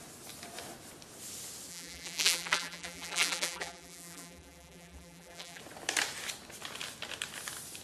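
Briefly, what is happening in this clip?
Large sheet of kami origami paper being folded by hand: irregular rustling and crinkling as it is shifted, with short sharp crackles as creases are pressed flat.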